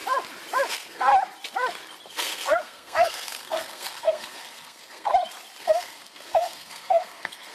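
Hunting dogs barking on the chase of a wild boar, giving tongue in a steady run of about two barks a second that stops shortly before the end.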